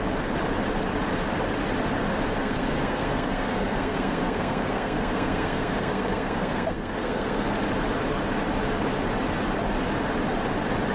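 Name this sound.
forage chopper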